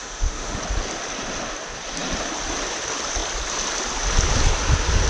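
Small waves lapping and washing close to the microphone, with a steady hiss. Irregular low buffeting grows louder about four seconds in.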